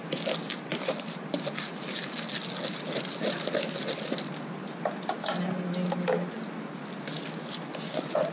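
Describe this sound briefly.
Wooden pestle pounding and stirring a wet fermented-soybean chili paste in a mortar.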